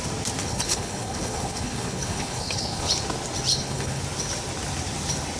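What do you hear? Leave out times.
Raindrops tapping on an umbrella in scattered, irregular ticks over a faint steady rain hiss.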